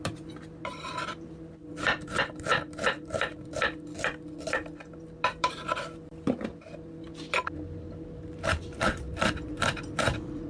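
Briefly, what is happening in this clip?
A kitchen knife cutting on a wooden cutting board: irregular cuts through soft aged kimchi.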